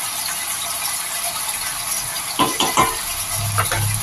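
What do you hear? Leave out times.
Vegetables and spices sizzling steadily in oil in a stainless steel pot, with a wooden spoon stirring and knocking against the pot.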